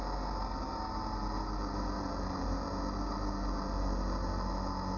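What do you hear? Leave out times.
DJI Phantom quadcopter's motors and propellers buzzing steadily in flight, picked up by the GoPro mounted on the drone. The pitch shifts slightly now and then as the drone manoeuvres.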